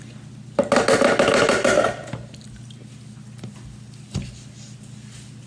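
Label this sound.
ice cream scoop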